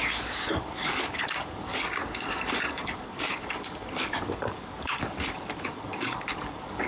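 A person biting into a piece of melon and chewing it: a bite at the start, then faint, irregular crunching clicks, a few each second.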